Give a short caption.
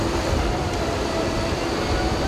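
Steady low roar of a large blaze of burning buses and wooden pallets, mixed with fire engines running.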